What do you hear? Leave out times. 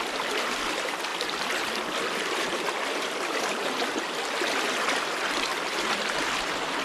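Fast, shallow river current rushing over rocks in a riffle: a steady wash of water noise.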